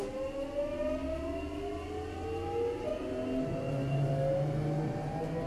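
Hitachi transitional-type GTO-VVVF inverter of a Sotetsu 8000 series electric train accelerating. A steady whine cuts off just after the start, then several tones rise together in a siren-like glide, jumping up a step about three seconds in, over the hum of the traction motors.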